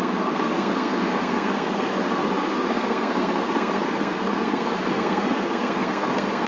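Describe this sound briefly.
Steady low background noise of the room: an even hiss with a faint steady high hum, unchanging throughout.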